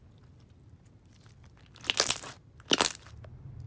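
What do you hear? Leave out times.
Clear glue-based slime with jelly cubes, fishbowl beads and pom-poms being squished and stretched by hand, giving irregular crunchy clicks and pops.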